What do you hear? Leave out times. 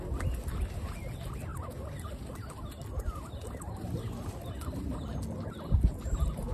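Guinea pigs chewing tomato wedges: a steady run of quick wet munching and small clicks from several animals eating at once.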